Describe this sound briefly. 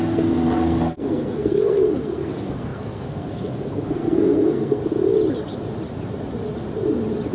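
Feral rock pigeons cooing, repeated low warbling coos one after another.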